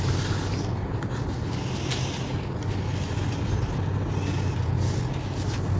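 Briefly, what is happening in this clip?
Steady low background hum with a faint hiss, and a few faint clicks.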